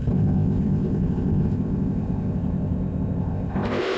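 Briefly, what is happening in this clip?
Lifted mud trucks' engines running. A black Chevy pickup idles first.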